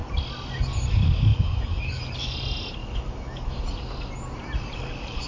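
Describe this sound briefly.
Birds chirping and singing in repeated short phrases, over a faint steady low hum.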